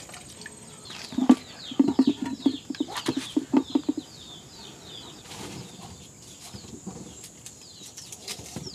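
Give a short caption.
Birds chirping with scattered knocks and clicks of handling.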